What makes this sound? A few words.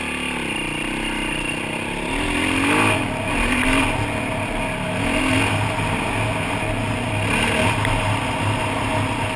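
dirt bike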